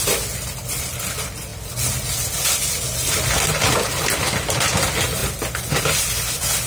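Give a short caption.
Gloved hands tearing and shredding cooked chicken off the bone, with plastic rustling and small irregular clicks and taps against a bowl, over a low steady hum.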